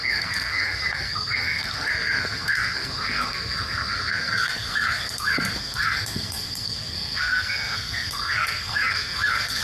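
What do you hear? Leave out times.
Birds chirping and chattering in quick runs of calls throughout, over a steady high-pitched insect drone.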